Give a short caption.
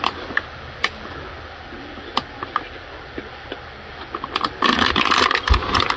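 Hands rummaging through laser engraver kit parts in a foam-lined cardboard box: plastic parts bags crinkling.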